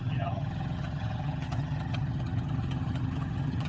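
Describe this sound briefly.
Suzuki KingQuad ATV's single-cylinder engine running under load as the quad is driven on square wheels.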